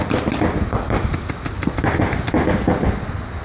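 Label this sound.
paintball marker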